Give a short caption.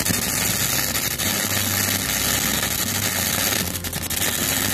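Welding arc of a Weldcom V2000 MIG welder laying a bead in a steel joint at full power.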